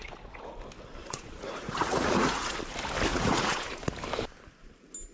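Rustling and sloshing of wet marsh reeds and shallow water as an angler in waders moves through them. The noise swells twice, a sharp knock comes near four seconds, and it drops away soon after.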